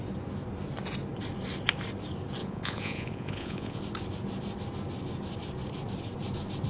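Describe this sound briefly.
Very fine 2000-grit sandpaper rubbed lightly over the painted surface of an acrylic icon board, a faint scratchy sound in a few spells of short passes, smoothing down a tiny raised spot before sealing. A low steady hum runs underneath.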